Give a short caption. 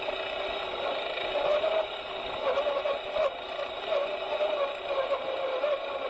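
Motor and geared drivetrain of a 1/6-scale RC jeep whining as it drives. The whine wavers up and down in pitch with the throttle.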